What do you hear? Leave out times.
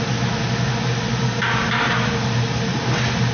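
Steady machine hum of the production room, with a few light clinks and knocks as a metal ladle fills glass jars with thick jam.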